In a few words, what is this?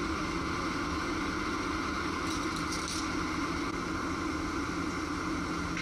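wind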